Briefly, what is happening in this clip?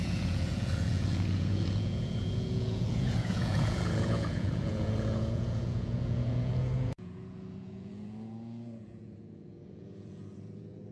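Several motorcycle engines passing close through a hairpin bend, running and revving as they accelerate.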